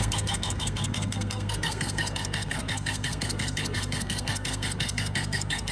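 Vermeer Hole Hammer pneumatic piercing tool starting up as its air is turned on, settling after about two seconds into fast, even hammering of about six or seven blows a second, with a steady engine hum underneath.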